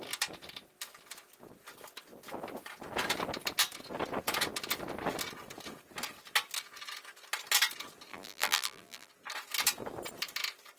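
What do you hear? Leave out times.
Wrenches and hand tools clinking and scraping against the brake-line fittings and chassis of a Ford F-250 pickup as the lines are worked loose, mixed with loud bursts of rustling handling noise.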